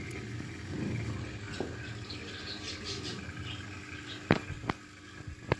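Steady low water noise from an aquarium, like a filter's outflow trickling, with four sharp clicks in the second half.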